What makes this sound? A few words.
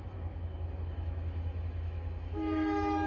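locomotive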